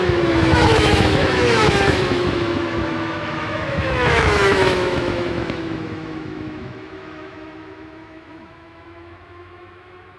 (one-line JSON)
{"title": "Brands Hatch GP Circuit, West Kingsdown, Longfield, UK - world superbikes 2004 ... supersport practice ...", "date": "2004-07-31 10:00:00", "description": "world superbikes 2004 ... supersport 600 practice ... one point stereo mic to minidisk ... time approx ...", "latitude": "51.35", "longitude": "0.26", "altitude": "151", "timezone": "Europe/London"}